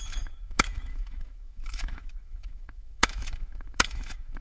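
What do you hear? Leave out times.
Shotgun firing birdshot in two fast strings of shots, each of roughly ten shots.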